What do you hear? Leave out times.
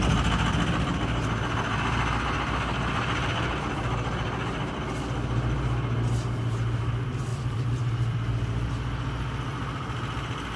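School bus diesel engine idling after a cold start, its tachometer at about 500 rpm. It is heard first inside the cab.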